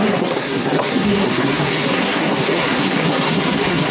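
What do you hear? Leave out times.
Wind buffeting the microphone over the rush of churning wake water from a moving motorboat: a loud, steady noise that surges and dips.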